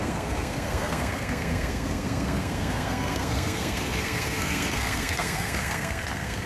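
Steady background noise of a busy indoor exhibition hall, with indistinct voices in the mix.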